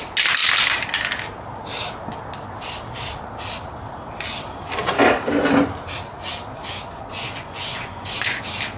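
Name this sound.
spray can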